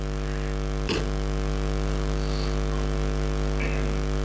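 A steady electrical hum, with one short click about a second in.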